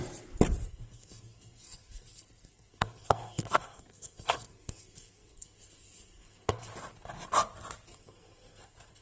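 Handling noise of a camera that has been knocked over and is being picked back up and repositioned: a loud knock at the start, then scattered clicks and knocks.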